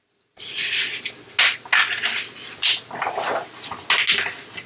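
A page of a picture book being turned by hand: soft paper rustling and sliding, broken by three or four sharp crisp crackles as the page is flipped over and pressed flat.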